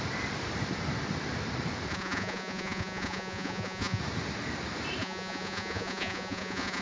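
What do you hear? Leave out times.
Steady rushing noise of sea surf washing onto a sandy beach below.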